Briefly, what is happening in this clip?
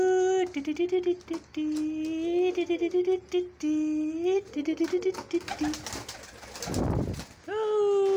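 Fantail pigeon cooing.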